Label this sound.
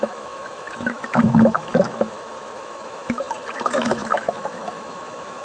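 water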